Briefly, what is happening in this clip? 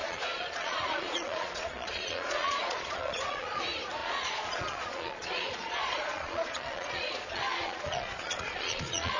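Steady arena crowd noise with a basketball being dribbled on the hardwood court during live play, heard as short repeated thuds through the crowd sound.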